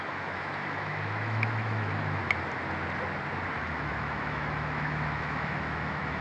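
Steady rush of river current flowing past, with a faint low hum that comes and goes and a couple of small clicks.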